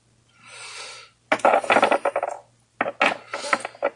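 Small rough crystals clicking against each other and a hard surface as they are handled and set down, with some rustling between the clicks. The sharpest click comes a little past three seconds in.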